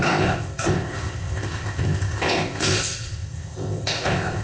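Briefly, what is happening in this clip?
Aluminium pots and a saucepan being moved and set down on a gas stove's grate: several separate metal knocks and clanks.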